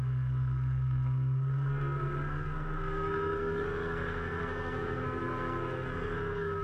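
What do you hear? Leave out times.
Powered parachute's engine and propeller droning in flight.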